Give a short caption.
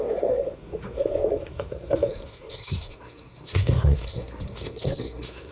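A cat wand toy jingling in bursts as it is shaken and swatted, with soft thumps on the carpet as the kitten pounces.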